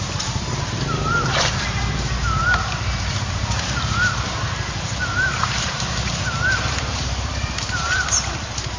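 Outdoor wildlife ambience with an animal repeating a short wavering call about once a second, over a steady low rumble and faint high chirps.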